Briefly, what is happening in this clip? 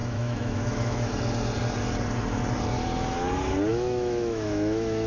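1993 Polaris Indy XLT 580 snowmobile's two-stroke engine running steadily.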